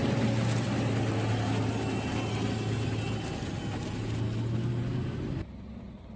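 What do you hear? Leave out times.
Fendt Vario 930 tractor's diesel engine running steadily while pulling a slurry tanker and injector.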